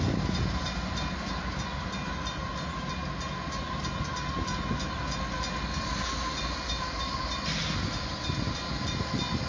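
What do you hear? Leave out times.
Freight train led by CSX diesel-electric locomotives approaching, a steady low engine and wheel rumble with a steady tone above it and a rapid, even ticking throughout.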